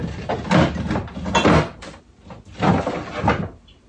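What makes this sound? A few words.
cat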